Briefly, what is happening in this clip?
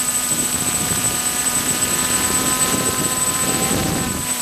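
A Bixler 3's electric motor and propeller, heard close up from a camera on the airframe.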